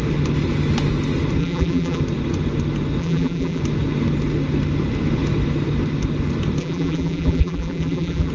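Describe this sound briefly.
Boeing 737-800's CFM56-7B jet engines at taxi power, heard inside the cabin over the wing: a steady hum over a dense low rumble.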